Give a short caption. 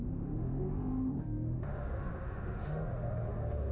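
2017 Corvette Grand Sport's 6.2-litre V8 exhaust running loud, revving with its pitch rising and falling several times.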